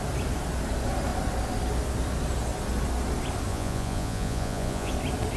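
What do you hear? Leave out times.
Common wood pigeon cooing, faint under a steady hiss for most of the time.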